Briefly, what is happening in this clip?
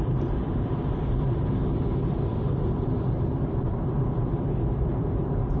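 Steady low rumble of tyres and engine heard from inside a car cruising on a highway.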